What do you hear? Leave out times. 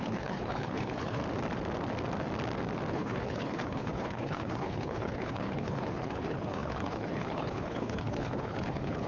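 Harley-Davidson motorcycle running steadily at road speed, with wind rushing over the microphone.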